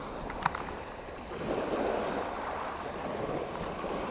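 Gentle surf washing onto the shore, swelling with a wave about one and a half seconds in. A single brief sharp click sounds just over half a second in.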